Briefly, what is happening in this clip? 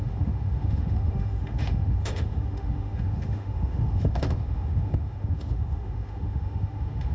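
A steady low rumble with a fainter steady hum above it, broken by a few short sharp clicks and taps as the microwave oven's high-voltage diode and its wiring are handled and pulled out by hand.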